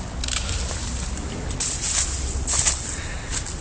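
Footsteps crunching and rustling through dry leaves and undergrowth, with a few louder crunches about two and three seconds in over a low steady rumble.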